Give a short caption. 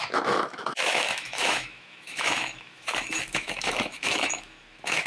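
Foil hop bag crinkling and rustling in irregular bursts as it is handled, with hop pellets poured between the bag and a glass on a kitchen scale, rattling against the glass.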